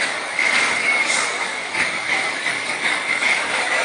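Crowd noise around an amateur boxing bout: a steady din of many voices, with a few short sharp sounds standing out.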